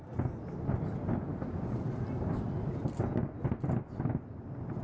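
Aerial fireworks bursting in quick succession: a string of sharp bangs over a continuous low, thunder-like rumble.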